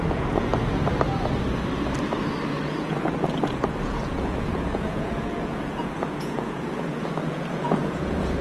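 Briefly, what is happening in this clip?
Wind buffeting the microphone, with road and traffic noise, as a small electric scooter rides along a city street.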